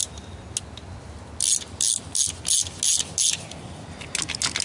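Hand socket ratchet clicking as it is swung back and forth on a bolt: about six ratcheting strokes in quick succession, then a faster flurry of small clicks near the end.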